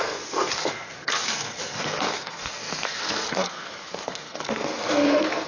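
Corrugated cardboard box flaps being pulled open and handled: irregular rustling and scraping of cardboard with a few sharp knocks.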